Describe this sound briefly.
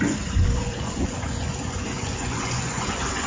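Water poured into a hot pan of stir-fried pork mince and bok choy.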